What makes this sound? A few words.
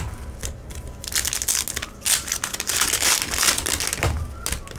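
cellophane wrapper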